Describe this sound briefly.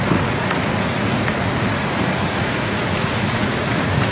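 Steady outdoor background hiss, even and unchanging, with a faint low hum underneath and a few faint ticks.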